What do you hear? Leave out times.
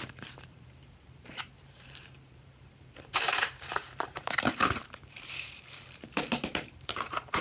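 Hands pulling slime out of small plastic jars and stretching it: sticky crackling and tearing in clusters of sharp bursts.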